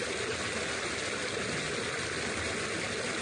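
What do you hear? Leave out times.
Small muddy creek flowing steadily, a constant rush of running water.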